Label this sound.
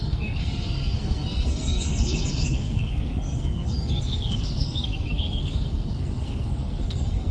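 songbird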